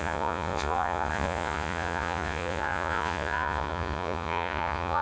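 Indistinct background chatter of people talking, with no clear words.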